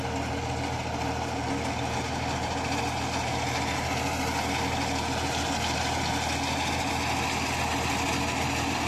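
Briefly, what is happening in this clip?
Tractor diesel engine running steadily while powering a front-mounted reaper binder through standing wheat, growing louder as it comes closer.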